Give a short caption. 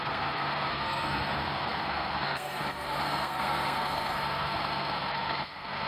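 RedHen diesel railcar's engine running steadily as it moves.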